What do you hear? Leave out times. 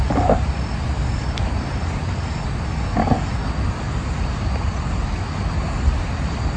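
Steady, even outdoor noise of a wide riverside, with a low rumble underneath.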